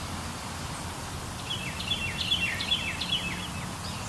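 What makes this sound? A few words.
bird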